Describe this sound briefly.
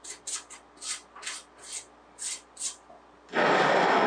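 Silicone pastry brush sweeping excess flour off dough and parchment paper: a quick run of light brushing strokes.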